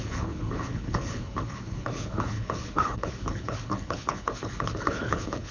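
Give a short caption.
Lenovo 600 Bluetooth silent mouse sliding back and forth across a desk mat, a faint rubbing with small irregular scuffs.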